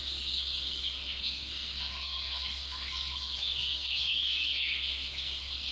綠屋民宿, Nantou County - Early morning
Crowing sounds, Bird calls, at the Hostel